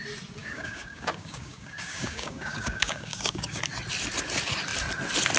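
Cardboard box flaps being opened, then hands rummaging through foam packing peanuts and plastic-wrapped candy packets: scattered scrapes and rustling that grow steadily louder toward the end.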